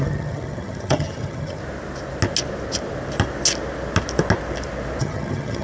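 A basketball hits the hoop with a loud ringing clang, then bounces on the asphalt court. From about two seconds in it is dribbled, seven or so sharp bounces, as the player walks toward the hoop.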